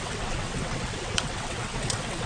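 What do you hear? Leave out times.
Steady rushing noise, even and unchanging, with scattered faint clicks.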